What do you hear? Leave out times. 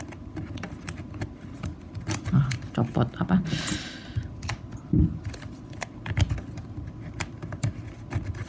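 Stiff plastic strapping band clicking and rustling as the strips are handled and tucked through the woven corners of a basket, in many small irregular ticks.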